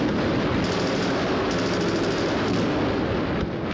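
Sustained rapid automatic gunfire, the shots running together into a dense, continuous volley with no break.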